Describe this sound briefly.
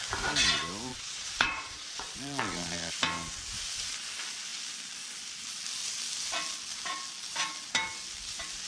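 Food sizzling on a hot Blackstone flat-top griddle, with a metal spatula scraping and tapping against the steel plate many times as it turns and spreads the food.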